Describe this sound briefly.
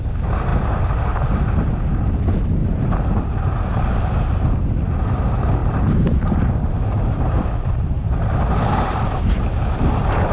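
Wind buffeting a helmet-mounted microphone at speed down a groomed ski slope, a continuous low rumble, with the hiss and scrape of edges on packed snow swelling and fading with each turn.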